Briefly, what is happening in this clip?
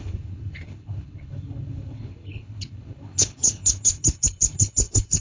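Velvet-fronted nuthatch calling.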